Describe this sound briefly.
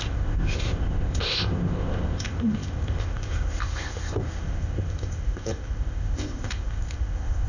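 Close-up eating sounds of chocolate cake: chewing and lip smacks with scattered small clicks, and a metal spoon cutting and scraping into the soft cake, over a steady low hum.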